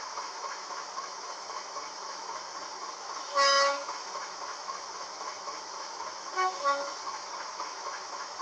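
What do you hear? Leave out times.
DCC sound decoder in a Bachmann model of diesel locomotive 10001, heard through the model's small speaker: a steady idling diesel engine.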